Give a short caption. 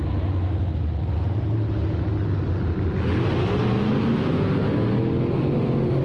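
Several demolition derby cars' engines running and revving together, their pitches rising and falling.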